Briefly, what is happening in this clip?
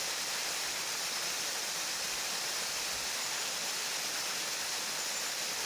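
Water splashing down a tiered cascade of stone blocks into a pool, a steady, unbroken rush.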